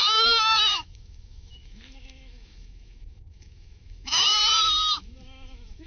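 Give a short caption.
Sheep and goats bleating again and again, about twenty separate calls, each rising and falling in pitch.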